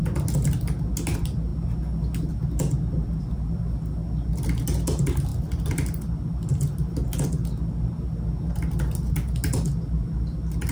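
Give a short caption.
Typing on a computer keyboard: quick runs of keystroke clicks in irregular bursts with short pauses, over a steady low hum.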